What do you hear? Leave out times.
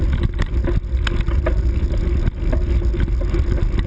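Small off-road vehicle's engine running steadily at cruising speed over a bumpy grass track, with a heavy low rumble and scattered knocks from the ride.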